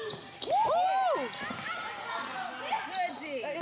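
Basketball game sounds in a gym: a ball bouncing and short, sharp squeaks that rise and fall, loudest about a second in, over spectators' voices.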